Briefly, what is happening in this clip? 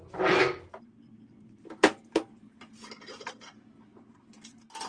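Handling noises as a hardwood end block is glued and pressed onto a wooden beam over a threaded rod: a few short scraping and rubbing sounds.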